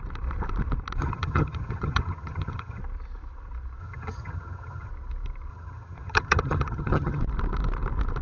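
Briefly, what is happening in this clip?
Wind buffeting the camera's microphone, with tyre rumble and frequent rattles and knocks from a mountain bike riding a rough dirt trail.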